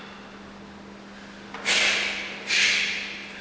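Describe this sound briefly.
A karateka's forceful breathing during a kata: about six hissing breaths.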